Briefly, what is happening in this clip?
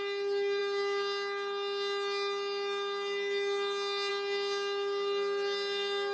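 Federal Signal STL-10 electromechanical warning siren sounding a steady tone at full speed during a test. The pitch holds level and does not rise or fall.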